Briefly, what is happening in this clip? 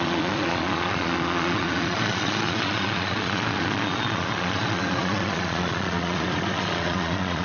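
Big diesel engines of classic off-highway dump trucks and earthmoving machines working together.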